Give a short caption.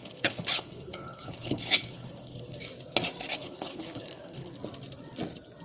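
Pangas fish steaks sizzling in hot oil in a pan, with a metal spatula scraping and clinking against the pan several times as the fried pieces are turned and lifted out.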